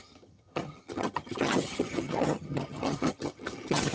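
Irregular scraping, rubbing and rustling with light knocks, starting about a second in, as something is worked loose by hand on a car's bare metal floor pan.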